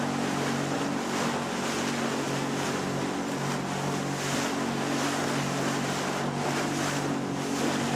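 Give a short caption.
A small boat's motor running steadily under way, over the hiss of rushing water and wind.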